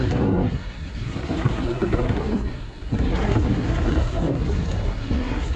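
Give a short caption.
Wind buffeting the helmet camera's microphone as a mountain bike rolls fast down a dirt and gravel trail, with the tyres running over the ground and the bike rattling and knocking over bumps.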